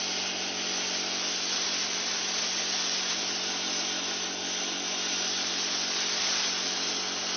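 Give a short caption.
Tenya Cut60C plasma cutter's arc cutting through 12 mm steel plate: a loud, steady hiss over a low hum, running without a break in 4T latch mode.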